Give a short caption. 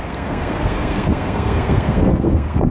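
City road traffic noise, a steady rumble of passing cars, with wind buffeting the microphone.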